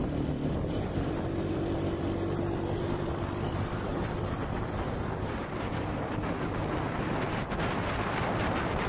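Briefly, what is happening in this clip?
Motorcycle engine running while riding along a road, with wind rushing over the microphone; the engine note shifts up and down a few times.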